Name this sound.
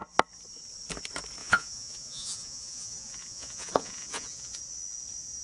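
knife chopping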